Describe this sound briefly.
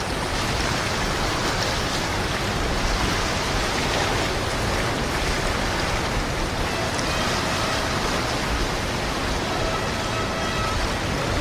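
Steady wind rushing on the microphone over the wash of water and motorboat engines.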